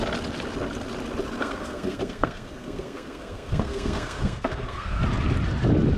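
Mountain bike riding over a dirt trail: tyre rumble and wind buffeting the microphone, with scattered sharp clicks and rattles from the bike over bumps. The low wind rumble grows louder about five seconds in.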